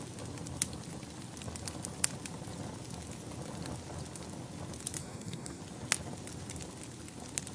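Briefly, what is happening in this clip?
Wood fire crackling: a steady low rush of burning logs with irregular sharp pops and snaps scattered throughout.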